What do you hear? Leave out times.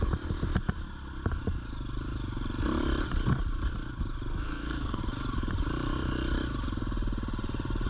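Dirt bike engine running as it climbs a rocky trail, its revs rising and falling with the throttle several times, with short clattering knocks as the bike rides over the stones.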